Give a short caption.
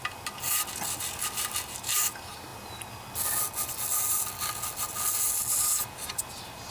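Small wire brush scrubbing out a threaded bolt hole in a Briggs & Stratton Intek engine's crankcase flange, with metal bristles rasping against the threads in bouts of scrubbing. The holes are being cleaned so the sump-cover bolts don't bind going in.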